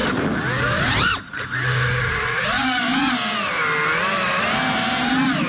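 Brushless motors and 5143 propellers of a 5-inch freestyle FPV quadcopter (T-Motor P2306 1950Kv), heard from the onboard camera. The whine rises and falls steeply with the throttle: a sharp spike at the start, another just over a second in, a brief drop about one and a half seconds in as the throttle is cut, then a wavering whine through the turns.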